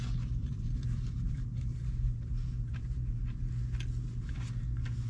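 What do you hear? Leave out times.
Someone chewing a takeout meal of orange chicken and chow mein noodles, with scattered sharp clicks of a plastic fork against a plastic bowl, over a steady low hum inside a car cabin.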